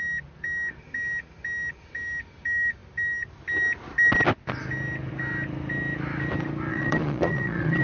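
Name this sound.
car chime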